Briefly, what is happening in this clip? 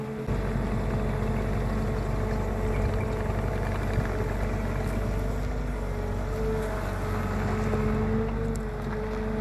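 Bobcat T66 compact track loader's diesel engine running steadily with a constant whine as the machine moves.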